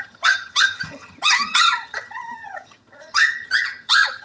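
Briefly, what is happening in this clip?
Two-and-a-half-week-old Siberian husky puppies squealing and yipping in many short, high-pitched cries.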